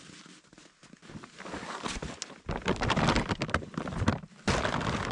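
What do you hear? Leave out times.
Rustling and crinkling of a nylon stuff sack and backpack being handled, with scattered knocks and crunches in cold snow.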